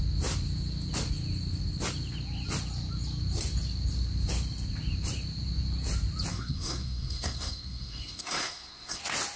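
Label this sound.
knocks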